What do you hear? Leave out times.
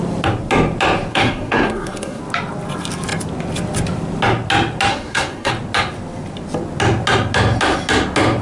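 A hammer striking a small chisel to chop a shallow recess across a crack in red oak for a spline.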